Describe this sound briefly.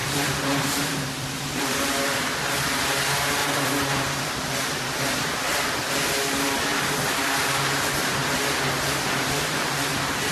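Pressure washer running steadily with its engine drone, under the hiss of the high-pressure water jet hitting the slatted pen floors; the hiss swells and dips as the wand sweeps.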